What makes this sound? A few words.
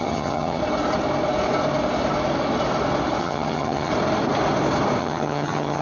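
diesel multiple unit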